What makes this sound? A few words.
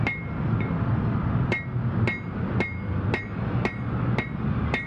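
anvil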